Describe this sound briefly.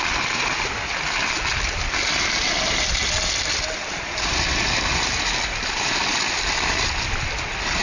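Water rushing and splashing steadily from a badly leaking water supply pipe.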